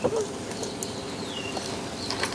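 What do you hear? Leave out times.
A bird chirping.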